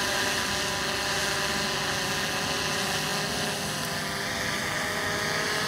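DJI Mavic Pro quadcopter's propellers and motors humming faintly and steadily in flight, the pitch wavering slightly about three and a half seconds in as the drone is steered.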